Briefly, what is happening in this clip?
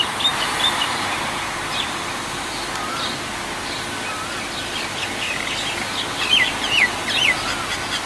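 Birds chirping and calling over faint steady outdoor background noise, in two spells.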